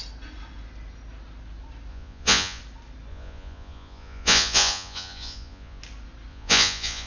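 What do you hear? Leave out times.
BB pellets striking small metal can-lid targets on a tiled floor: four or five sharp metallic hits, the struck lids clattering and ringing as they fall.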